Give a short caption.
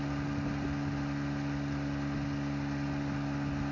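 Tow boat's engine running steadily while pulling a hydrofoil rider, heard from on board: a loud, even hum that holds one pitch throughout.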